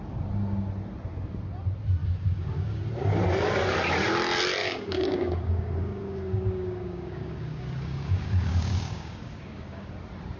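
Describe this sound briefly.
Ferrari engine revving up through the gears, heard from inside the cabin.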